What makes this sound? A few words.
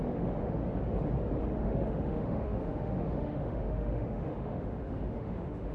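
train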